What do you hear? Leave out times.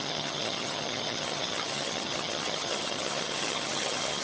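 Tiernay TT10 gas turbine engine running steadily.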